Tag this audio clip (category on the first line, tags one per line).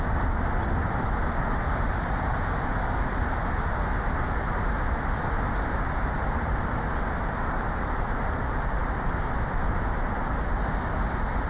Soundscapes > Nature
raspberry-pi
nature
alice-holt-forest
natural-soundscape
phenological-recording
meadow
soundscape
field-recording